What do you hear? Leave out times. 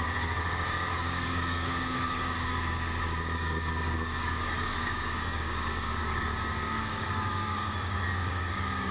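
Turbocharged flat-six engine of a 1982 Porsche 935 race car heard from inside its cockpit, repeatedly climbing in pitch and dropping back at each gear change as it laps the circuit.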